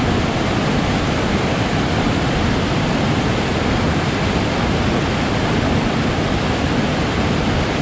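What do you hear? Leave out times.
A small waterfall rushing over boulders into a pool, a steady loud rush of water.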